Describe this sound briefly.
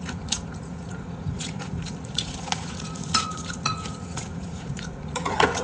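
Eating sounds at a table.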